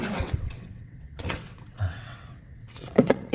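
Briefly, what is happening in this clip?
Handling noise: rustling with a series of short clicks and light knocks.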